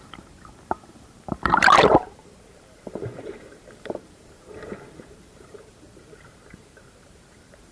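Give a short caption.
Muffled underwater water noise, heard through a submerged camera. Scattered knocks and bumps run through it.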